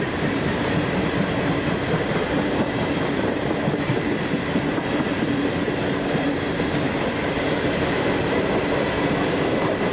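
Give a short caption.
Long freight train of Norfolk Southern TopGon coal gondolas rolling steadily past: a constant rumble of steel wheels on rail, with repeated clicking as the wheels cross the rail joints.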